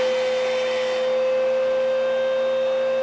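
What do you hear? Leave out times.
Bissell CleanView upright vacuum cleaner running steadily with an even, high whine, left switched on without vacuuming.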